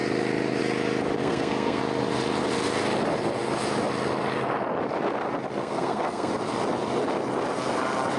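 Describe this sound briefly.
Christy 7186 FC hovercraft under way: a steady drone of its engines and caged air propeller over a rush of air.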